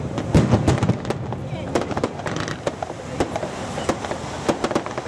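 Aerial firework shells bursting overhead: a loud bang about half a second in, then irregular sharper cracks and pops from further bursts and crackling stars.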